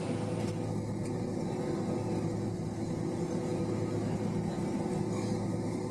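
Steady cabin drone of a Boeing 767-300ER's jet engines running at taxi power, heard from inside the passenger cabin as a constant hum with several steady tones.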